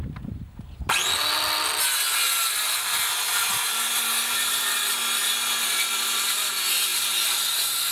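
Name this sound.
circular saw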